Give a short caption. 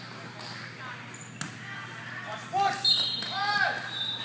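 Indoor volleyball play.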